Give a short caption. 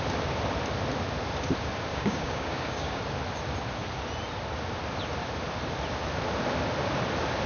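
Steady rush of turbulent dam outflow water churning through the tailwater.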